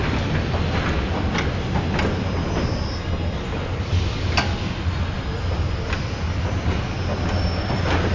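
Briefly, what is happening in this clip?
Car assembly-line machinery.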